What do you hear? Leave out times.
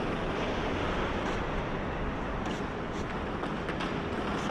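Steady city traffic noise, a dense rumble of passing vehicles.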